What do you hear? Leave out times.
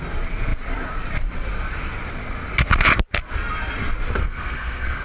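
Footsteps knocking and rattling on a fun house's metal walkway and grating.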